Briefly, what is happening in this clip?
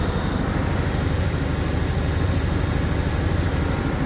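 Large twin-turbocharged diesel generator engine running steadily, loud and full.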